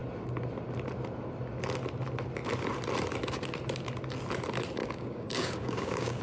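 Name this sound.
plastic wrapper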